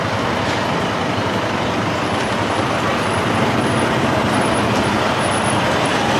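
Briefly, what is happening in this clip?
Road traffic going by.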